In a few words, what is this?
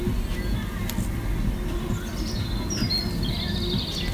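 birds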